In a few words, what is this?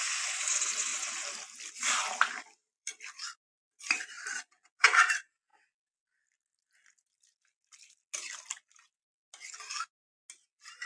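spatula and pan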